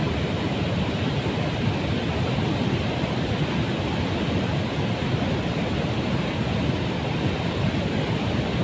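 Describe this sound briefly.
Steady rush of water pouring over a river weir, an even roar with no breaks.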